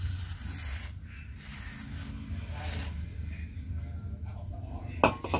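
Handling noise at a workbench: light scraping and rustling with small clinks, then two sharp clicks close together near the end, over a steady low hum.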